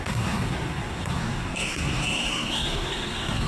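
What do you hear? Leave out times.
A basketball bouncing with a few sharp thuds on an indoor court floor as it is dribbled.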